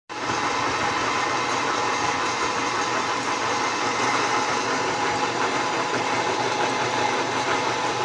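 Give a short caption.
Small electric-motor-driven flat-die feed pellet mill running steadily under load while pressing feed mash into pellets.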